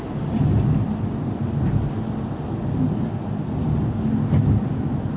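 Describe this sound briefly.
Steady low rumble of a moving car's road and engine noise, heard inside the cabin.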